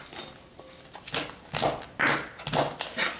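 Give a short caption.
A plastic food pouch crinkling as it is cut open.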